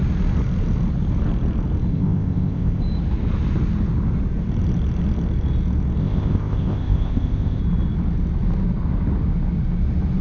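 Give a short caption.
Wind buffeting a vehicle-mounted action camera's microphone, mixed with engine and tyre noise at road speed: a loud, steady low rumble.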